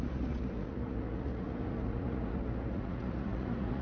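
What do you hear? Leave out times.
Jaguar F-Type R's supercharged 5.0-litre V8 under way, heard from inside the cabin, its note climbing and dropping back as it accelerates and shifts through the gears.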